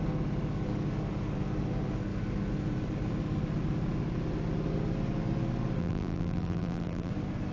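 Renault 155.54 Turbo tractor's diesel engine running steadily at working revs, heard from inside the cab as the tractor drives across the field sowing. The sound cuts in abruptly just after the start and holds even.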